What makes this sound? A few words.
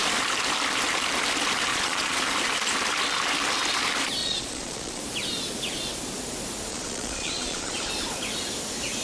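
water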